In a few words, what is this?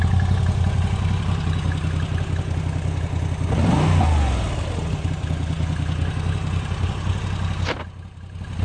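motorcycle engine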